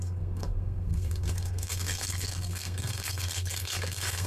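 Plastic wrapper of a trading-card pack being torn and crinkled, a dense crackly rustling that starts about two seconds in, over a steady low electrical hum.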